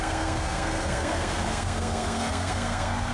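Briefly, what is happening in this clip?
Drag-racing cars accelerating hard down the strip at full throttle, loud and sustained.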